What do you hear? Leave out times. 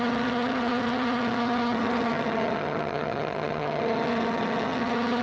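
Sport motorcycle engine heard from on board, running at a steady moderate throttle under a constant rush of wind.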